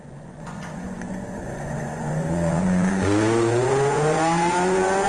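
Ferrari F430's V8 accelerating hard as the car pulls away. The revs climb, drop suddenly at an upshift about three seconds in, then climb again, growing loud as the car passes.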